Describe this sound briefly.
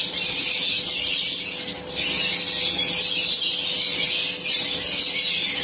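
Rosy-faced lovebirds calling.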